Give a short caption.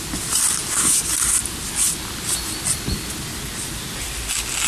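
Steel shovel blade scraping and crunching into sandy forest soil.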